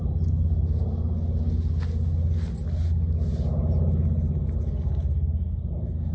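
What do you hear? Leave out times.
A steady low engine-like rumble throughout, with scattered light rustles and clicks of tent fabric and stakes being handled.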